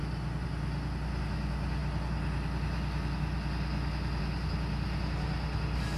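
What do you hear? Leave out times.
John Deere 9600 combine's diesel engine, which comes in abruptly and runs steadily with a deep, even hum. This is the test run after a worn bearing on the engine's output shaft (PTO drive box) was replaced.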